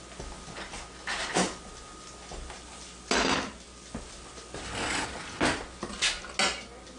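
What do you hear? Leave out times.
Kitchen clatter: a metal spoon clinking and scraping in a cast iron skillet, with dishes and a glass jar knocked and set down on a wooden tabletop, in irregular clinks and knocks.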